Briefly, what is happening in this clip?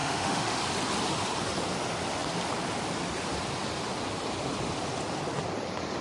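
Shallow river water rushing steadily over rock slabs and small rapids.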